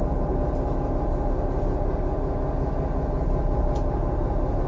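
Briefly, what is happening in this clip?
Fishing boat's engine-driven deck winch running with a steady drone as a rope is wound around its turning drum to haul in the net line; a few faint clicks.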